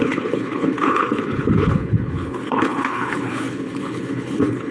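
Rustling and crinkling of thin white foam packing wrap being pulled off a keyboard, with a few sharp clicks and knocks as the keyboard and cardboard box are handled.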